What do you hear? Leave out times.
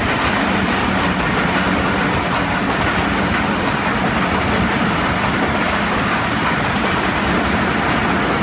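Two ZCU-30 diesel locomotive horns exchanging a greeting.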